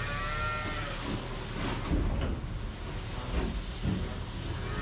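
A cow mooing, one drawn-out call near the start, over the steady low running of a telehandler's engine. A few short knocks come later.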